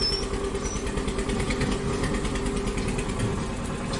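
A steady, engine-like mechanical hum, with two brief high chirps in the first second.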